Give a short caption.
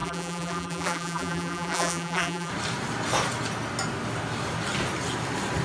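A spoon stirring a flour-and-milk white sauce in a metal saucepan.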